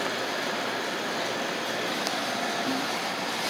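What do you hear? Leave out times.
Steady background noise of an underground subway station at platform level, with a few light clicks.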